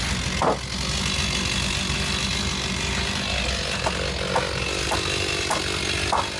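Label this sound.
hammer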